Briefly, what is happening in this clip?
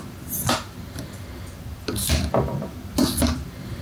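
Vacant/occupied slide indicator on a wooden door pushed across by a finger: a few short sharp clicks and scrapes.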